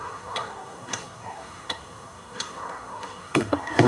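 A few faint, irregular clicks from the electric hot plate's rotary thermostat control knob being turned and handled.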